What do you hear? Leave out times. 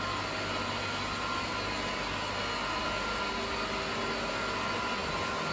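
Steady mechanical drone of running factory machinery: an even rushing noise with a low hum and a few faint steady whines over it.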